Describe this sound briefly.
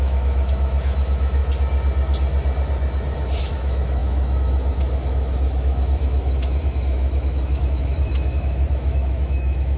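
EMD SD70M diesel-electric locomotives with 16-cylinder two-stroke engines passing close by, a loud steady low engine drone under rapid clicking of wheels over the rail joints and a thin high wheel squeal.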